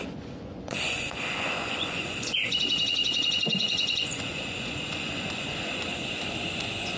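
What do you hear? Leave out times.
Songbirds singing: a quick run of short chirps.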